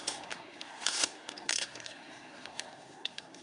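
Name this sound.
plastic packaging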